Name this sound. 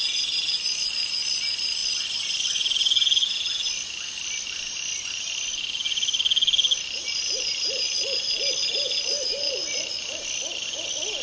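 insects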